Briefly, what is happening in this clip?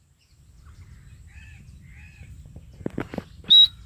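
Irani teetar (partridge) calling.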